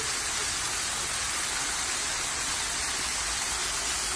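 Fountain water splashing: a tall central jet and a ring of arching jets falling into a basin, giving a steady rush of falling water.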